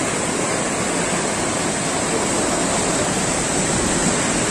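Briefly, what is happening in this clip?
Small sea waves breaking and washing up a sandy shore: a steady surf that swells and eases slowly in loudness.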